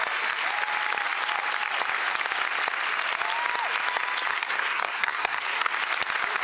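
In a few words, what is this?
audience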